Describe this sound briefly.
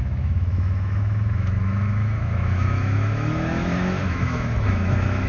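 2001 Subaru Forester's flat-four engine running, heard from inside the cabin, after a fuel pump replacement.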